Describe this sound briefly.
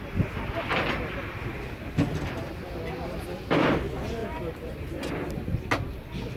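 Indistinct voices with a few sudden knocks and thumps.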